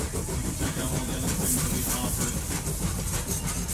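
Passenger excursion train running, a steady rumble and rattle heard from aboard a moving car.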